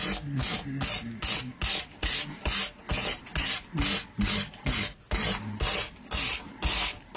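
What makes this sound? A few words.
sandpaper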